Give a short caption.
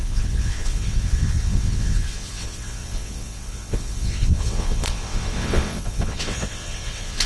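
Wind buffeting the microphone with a low rumble, with water moving against a fishing kayak's hull and a few sharp clicks.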